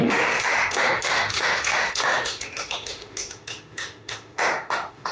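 Hand clapping in applause, about four claps a second, growing weaker and sparser and stopping shortly before the end.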